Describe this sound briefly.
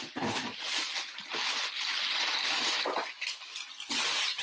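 A cardboard shipping box being opened and unpacked: a few scattered knocks and taps.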